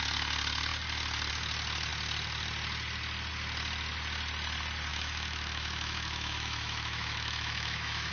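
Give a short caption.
Diesel tractor engine running steadily as it pulls a rotavator tilling the soil, with a broad hiss from the rotating blades churning the earth.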